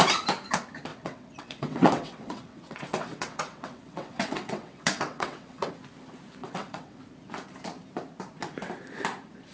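A cat playing on a hardwood floor: irregular light taps and clicks of its paws and claws on the boards.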